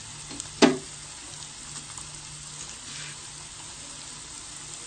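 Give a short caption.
Potato dough shapes deep-frying in hot ghee in a karahi over a medium flame: a soft, steady sizzle with scattered small crackles and pops.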